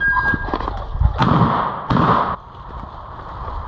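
Two shotgun shots fired at a flushed pheasant, about two-thirds of a second apart, the first about one and a half seconds in.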